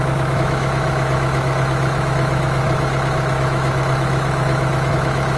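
Steady engine idling drone, an even hum that neither rises nor falls, going with the toy tractor as it tows its trailer.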